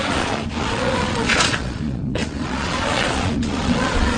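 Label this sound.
cleaning pad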